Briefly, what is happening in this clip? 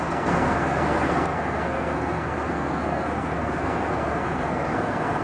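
Steady cabin noise of an Airbus A320-232 in cruise: airflow and the IAE V2500 turbofans heard from a window seat over the wing, an even, unchanging rush.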